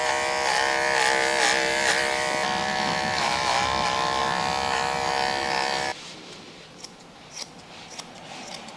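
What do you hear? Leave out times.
Cordless ARCO pet clipper running with a steady electric hum as it trims the fur between a dog's paw pads, its pitch wavering slightly as the blade works through the hair.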